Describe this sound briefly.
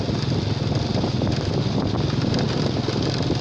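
A vehicle travelling along a gravel road: steady engine and road noise with a low rumble.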